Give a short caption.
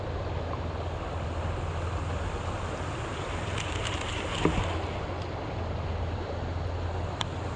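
Water sloshing and swishing around the legs of someone wading through shallow water, over a steady low hum, with occasional short sharp clicks.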